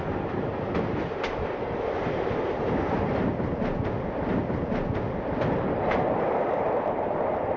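Narrow-gauge steam excursion train running, heard from an open coach window: a steady rolling rumble of the coaches' wheels on the track, with a few sharp clicks as the wheels pass over rail joints and station points.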